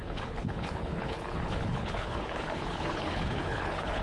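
Hybrid sedan rolling across a gravel lot, with scattered crunches from its tyres on the stones, under steady wind buffeting the microphone.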